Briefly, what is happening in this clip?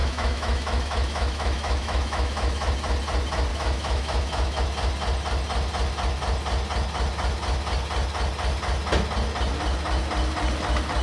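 Petter PD2 two-cylinder air-cooled diesel in a historic working narrowboat, running slowly with a steady, even chug.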